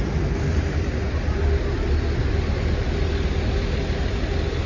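Steady street traffic noise: a continuous low rumble of cars running past.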